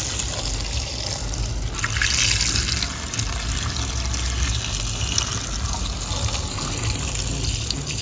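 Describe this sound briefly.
Water gushing steadily as die-cast toy tractors and trucks are washed under it.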